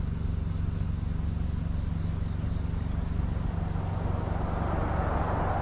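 Car engine running with a steady low hum; a rushing noise grows from about four seconds in.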